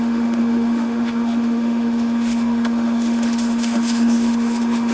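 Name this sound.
hand file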